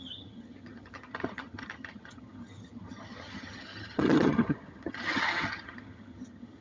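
Fireworks going off some way off: scattered small crackling pops, then a rapid string of loud bangs about halfway through, followed by a brief hiss.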